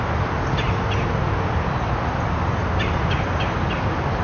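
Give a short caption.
Outdoor ambience: a steady background hum with scattered short, high bird chirps.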